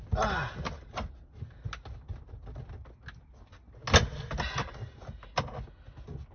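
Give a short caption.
Hands working a car's gear shift assembly and its plastic console parts.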